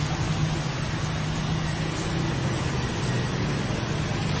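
A steady low motor drone under an even rushing noise.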